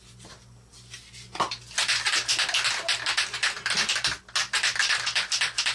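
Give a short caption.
An aerosol can of spray adhesive being shaken hard.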